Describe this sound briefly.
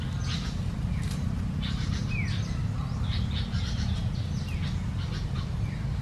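Birds chirping in many short, quick calls over a steady low rumble.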